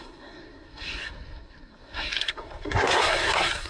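Water splashing beside a boat as a hooked barramundi is fought to the side, much louder from about three seconds in. It is preceded by a few short, quieter splashes.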